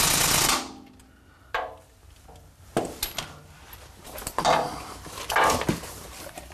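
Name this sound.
impact wrench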